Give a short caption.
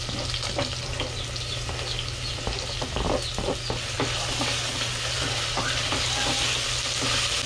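Chicken pieces, and later shredded carrots, sizzling in hot oil in an aluminium pot, stirred with a silicone spatula that scrapes and knocks against the pot in a few short clusters, with a steady low hum underneath.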